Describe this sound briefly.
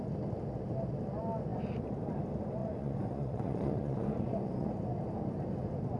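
Steady low rumbling noise, with faint voices now and then.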